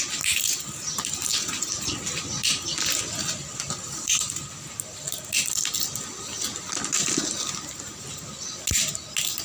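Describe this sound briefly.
Dry peanut pods being cracked open by hand, the shells snapping and crackling in irregular clicks, with pods rustling against each other.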